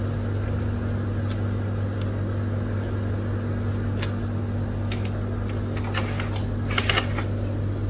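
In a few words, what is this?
copier cover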